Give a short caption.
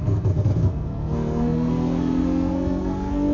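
Infiniti G37's swapped-in VR30 twin-turbo V6, heard from inside the cabin while driving. The engine note climbs in pitch under acceleration several times, dropping back between pulls, with stretches of steady cruising in between.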